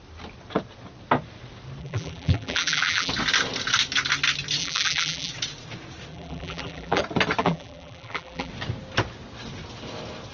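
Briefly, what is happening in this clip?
Kitchen handling sounds: a foil-lined baking tray rustling and clinking, with scattered knocks and clicks, as it is slid into a countertop toaster oven.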